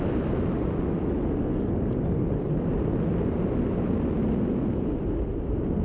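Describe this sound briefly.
Loud, steady wind rush buffeting the camera microphone in the airflow of a tandem paraglider in flight.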